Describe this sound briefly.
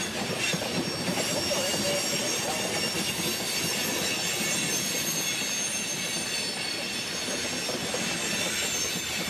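Freight train of coal hopper cars rolling past: a steady rumble of steel wheels on rail, with clicks over rail joints and a high-pitched wheel squeal throughout.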